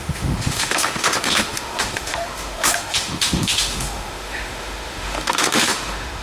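Irregular sharp clicks and pops of airsoft gunfire, with a quick run of them about five and a half seconds in.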